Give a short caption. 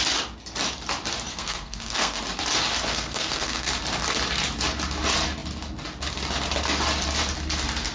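A plastic bag of small plastic building pieces crinkling as it is opened and handled, with a dense crackle and many small clicks.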